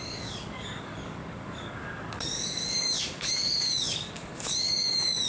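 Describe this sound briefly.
A bird calling.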